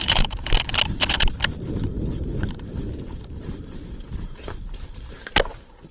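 Running footsteps with gear jolting against the body-worn camera, about three heavy thuds a second for the first second and a half, then softer shuffling and rustling steps through dry leaves. A single sharp knock about five and a half seconds in.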